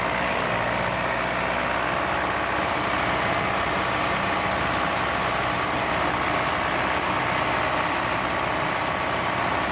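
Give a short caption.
David Brown 996 tractor's diesel engine running steadily on a fresh set of piston rings, after a successful cold start.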